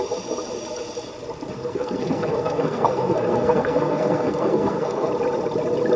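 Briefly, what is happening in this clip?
Underwater sound of a scuba diver breathing through a regulator.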